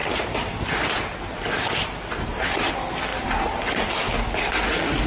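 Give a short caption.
Coloured pencil shading on paper.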